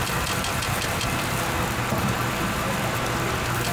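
A steady low mechanical hum, like a small engine or motor running. A quick series of sharp clicks comes in the first second or so, and a couple more near the end.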